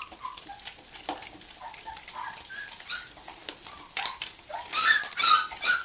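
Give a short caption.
A puppy chewing raw chicken breast.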